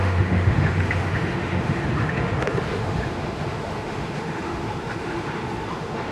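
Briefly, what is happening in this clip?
Water lapping and trickling around a slowly moving boat, over a faint steady hum.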